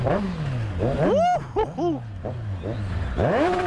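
Kawasaki Z1000's inline-four engine revved hard in a string of quick blips, the pitch jumping up and falling back each time. Near the end it is revved up again and held at a steady high pitch, bouncing on the rev limiter.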